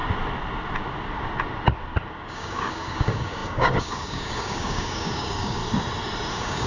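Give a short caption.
Automotive spray gun hissing with compressed air as sealer is sprayed onto a panel, with scattered clicks and knocks.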